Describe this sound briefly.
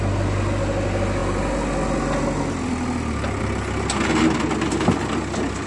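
A JCB backhoe loader's diesel engine running steadily while its front bucket lifts a load of earth.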